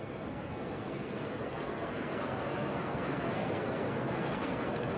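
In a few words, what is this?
crowd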